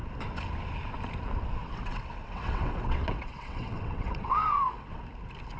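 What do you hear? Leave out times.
Choppy seawater sloshing and splashing around a camera held at the waterline, with wind, and a few sharp splashes or knocks.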